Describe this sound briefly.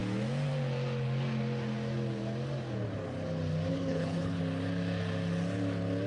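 Engine of a lifted 1950s Ford pickup revving hard as it powers through deep mud.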